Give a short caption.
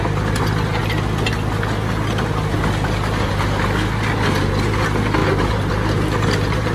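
Engine of heavy earthmoving machinery running steadily, with occasional brief knocks.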